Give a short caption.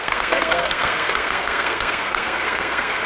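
Large audience applauding, a dense patter of clapping that slowly dies away.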